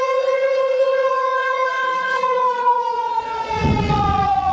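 A siren holds one steady tone, then begins to fall slowly in pitch about two and a half seconds in as it winds down. A low rumble comes in near the end.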